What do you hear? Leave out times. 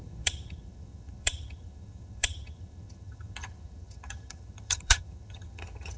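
Sharp clicks.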